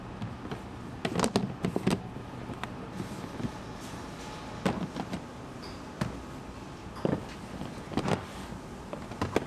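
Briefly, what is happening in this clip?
Knocks and clatters of plastic dough proofing boxes being handled and set down, in scattered groups of sharp knocks over a steady background hum.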